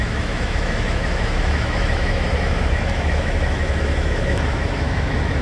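Steady low rumble of big-rig diesel engines idling, with a steady hiss over it.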